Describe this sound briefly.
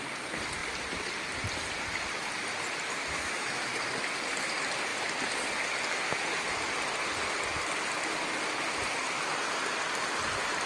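Shallow stream rushing steadily over stones and gravel.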